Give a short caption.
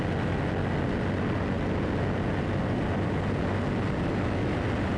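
Nitro-burning 1000cc Vincent V-twin engine running flat out at top speed, about 165–168 mph, with heavy wind rush over the bike-mounted camera.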